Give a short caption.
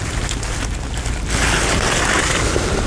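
Close rustling of grass and jacket fabric with scattered small clicks and crackles, as hands reach into the grass.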